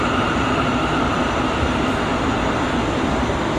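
Bombardier R179 subway car running on the rails, heard from on board: a steady rumble and rail noise with a faint steady tone above it.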